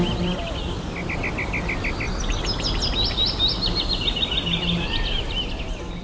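Small birds chirping faintly over a steady low hiss: a quick run of short, even chirps about half a second in, then series of high, falling chirps.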